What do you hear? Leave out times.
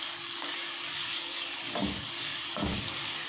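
Minced meat sizzling in a frying pan with onions, while a wooden spoon stirs and breaks it up, knocking and scraping against the pan at irregular moments.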